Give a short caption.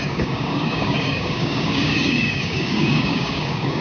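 Electric multiple unit passing close by.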